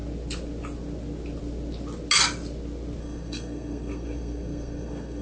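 Metal spoon scraping against a ceramic plate once, briefly, about two seconds in, with faint soft clicks of eating utensils between.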